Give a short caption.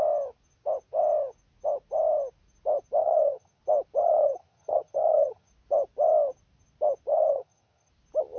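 Spotted dove cooing.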